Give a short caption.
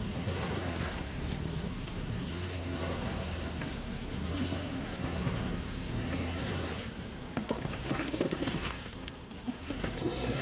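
A small hatchback's engine revs up and down over and over as its tyres spin on ice. The car gains little grip.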